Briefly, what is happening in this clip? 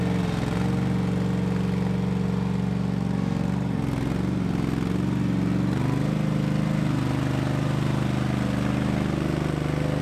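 Ingersoll 7020L garden tractor's engine running steadily as the tractor drives through mud, its note dipping briefly several times.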